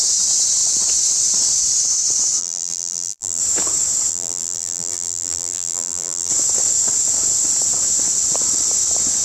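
Steady, high-pitched chorus of insects in summer woods, with faint footsteps on a dirt trail beneath it. The sound breaks off for an instant about three and a half seconds in.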